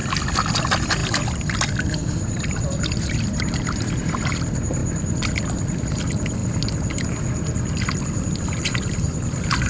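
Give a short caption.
Rice seedlings pulled by hand from a flooded seedbed, their roots swished in the muddy paddy water: repeated small splashes and sloshing over a steady low rumble.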